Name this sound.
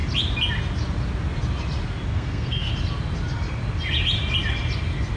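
songbird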